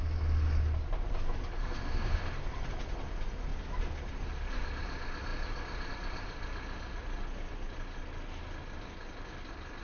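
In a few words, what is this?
bus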